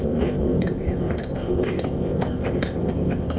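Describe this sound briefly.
A person chewing a bite of a soft homemade date bar with the mouth closed: faint, irregular sticky clicks of the mouth over a low steady room hum.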